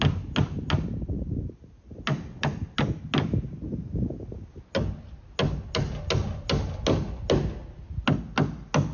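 Claw hammer driving nails into wooden framing: sharp, even strikes about three a second, in three runs with short pauses between them.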